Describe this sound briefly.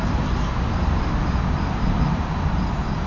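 Steady low rumble and hiss of outdoor background noise.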